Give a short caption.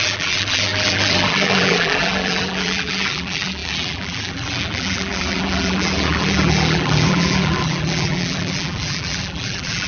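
Hand-sanding of cured body filler on a pickup's steel front panel with sandpaper: quick, even back-and-forth rubbing strokes, smoothing the filler before primer.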